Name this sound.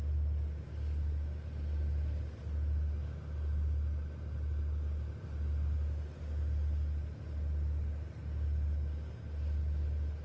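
engine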